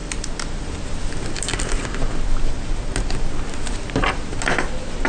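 Scattered light clicks, taps and tape crackles as fingers peel back gauge-handling tape and press on a steel beam lying on a desk.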